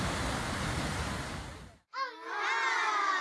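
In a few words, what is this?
ocean surf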